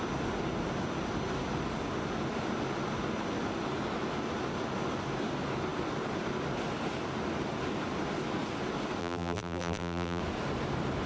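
R46 subway car running at steady speed, heard from inside the car: a constant rumble and rush of wheels on rail. Near the end come two sharp clicks about a third of a second apart.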